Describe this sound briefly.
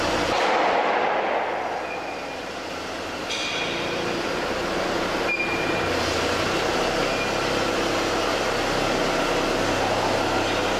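Steady machinery and engine noise in a large metal shed, with a few sharp knocks.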